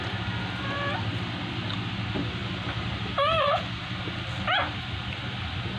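Newborn border collie puppy crying: a faint squeak about half a second in, then a louder wavering high-pitched squeal around three and a half seconds in and a short rising cry a second later, over a steady low hum.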